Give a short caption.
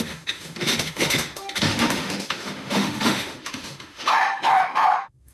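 Dog barking and yipping with knocking and rattling.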